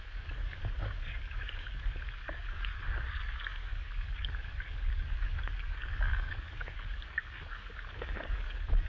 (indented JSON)
{
  "title": "Vyzuonos, Lithuania, river Sventoji underwater",
  "date": "2020-10-25 15:30:00",
  "description": "Hydrophonein the river, near the fallen branch",
  "latitude": "55.61",
  "longitude": "25.49",
  "altitude": "94",
  "timezone": "Europe/Vilnius"
}